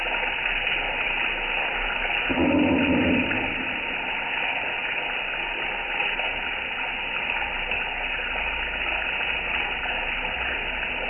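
Tap water running steadily into a sink and splashing onto a bathing sun conure. About two and a half seconds in, a brief, louder low sound lasts about a second.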